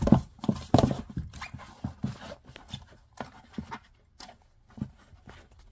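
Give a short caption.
African bullfrog biting and swallowing a giant centipede: a long irregular series of sharp clicks, knocks and crunches with rustling between them.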